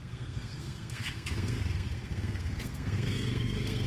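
Motorcycle engine running, getting louder about three seconds in as it comes closer.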